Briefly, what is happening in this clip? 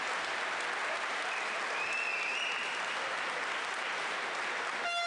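Crowd applauding.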